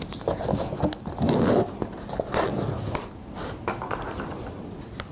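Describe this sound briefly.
Close-miked rustling, crackling and scraping of an instant-noodle cup's packaging being handled: the cup opened and a sauce sachet squeezed out over the noodles.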